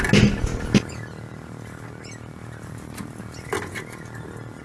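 A few sharp clicks and knocks from metal parts being handled in the first second. After that, the sound drops to low room tone with a few faint, scattered clicks from hands handling a part.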